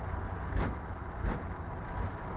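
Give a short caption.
Steady low rumble inside a Boeing 777 cockpit as the airliner rolls out along the runway after landing.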